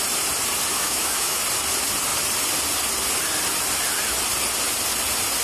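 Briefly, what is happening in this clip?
Whitewater rapids rushing over and between rocks in a mountain stream: a loud, steady rush of water.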